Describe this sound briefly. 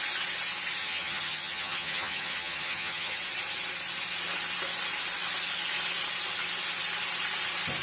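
Salted fish frying in hot oil in a nonstick pan.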